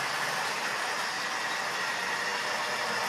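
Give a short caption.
OO-gauge model trains running on the layout's track: a steady rattle of wheels on rails, joints and points with the whirr of their motors, never stopping.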